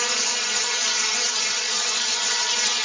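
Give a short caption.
Tesla coil arcs buzzing and crackling continuously as they strike a quadcopter in a wire-mesh Faraday cage. Underneath runs the quadcopter's rotor whine, a pitched hum that drifts slightly up and down.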